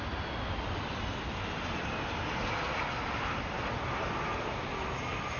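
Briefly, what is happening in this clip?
Airbus A330 jet engines on final approach: a steady rush with a faint whine that slowly falls in pitch, growing louder as the airliner comes nearer.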